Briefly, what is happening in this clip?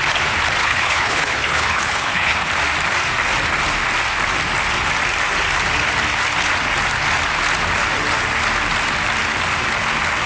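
Studio audience applauding steadily, a dense even clapping from a large crowd.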